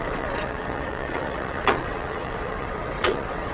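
Steady low rumble with a sharp knock about one and a half seconds in and a lighter one later, as a phone is handled.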